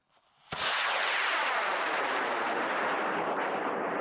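Aerotech L1420 high-power rocket motor igniting about half a second in and burning with a loud, steady rush of noise, its highest hiss slowly dulling.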